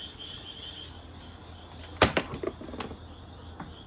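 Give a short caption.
Kitchen knife cutting a grilled eel fillet on a board.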